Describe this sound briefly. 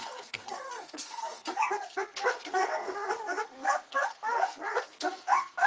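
Two-week-old puppies squealing and whimpering in rapid, short, high squeaks, with scattered clicks and rustles.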